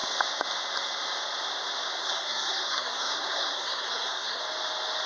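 Freight train of autorack cars rolling past, a steady noise of wheels running on the rails, with two sharp clicks just under half a second in and a faint thin whine partway through.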